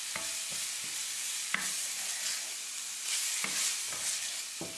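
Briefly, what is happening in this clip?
Diced bacon and onion sizzling in a frying pan, stirred and scraped around with a wooden spatula, with many short scraping clicks.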